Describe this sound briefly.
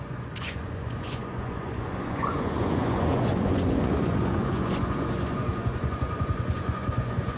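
A motor vehicle engine running with a steady whine and road noise.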